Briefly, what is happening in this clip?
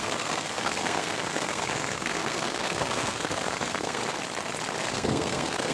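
Hailstorm: hailstones falling thick and fast on leaves, moss and ground, a dense, steady hiss of countless small impacts.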